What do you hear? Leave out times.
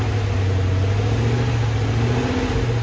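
Carbureted V8 engine idling with its cooling system being filled and bled of air.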